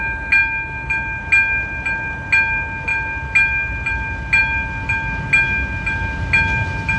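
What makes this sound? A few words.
level crossing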